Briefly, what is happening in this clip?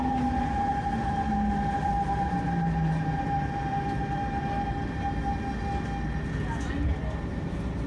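C651 electric train's traction motor whine falling in pitch as it brakes into the station, holding a steady tone until it stops.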